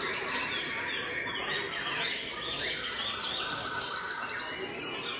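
White-rumped shamas singing hard in competition: a dense run of overlapping quick chirps, sweeps and harsher squawky notes from more than one bird.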